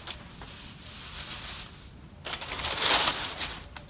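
Rustling and crackling of shredded raffia-type craft stuffing being pulled from a pile and pushed into a brown paper bag, in uneven rustles that are loudest about two and a half to three and a half seconds in.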